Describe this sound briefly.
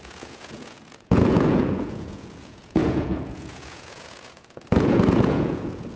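Aerial fireworks going off in a rapid barrage.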